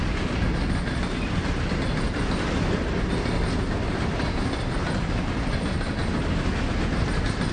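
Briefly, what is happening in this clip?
A train of empty open-top coal hopper cars rolling past, making a loud, steady rolling noise.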